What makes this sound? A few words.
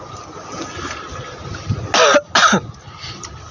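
cough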